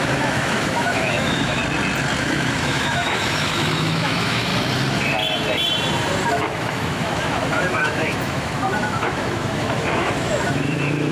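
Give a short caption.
City street traffic: car and motorcycle engines running close by, with people talking.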